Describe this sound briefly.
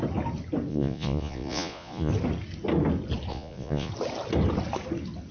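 A gill net being hauled hand over hand across the bow of a small metal boat: wet rustling and splashing.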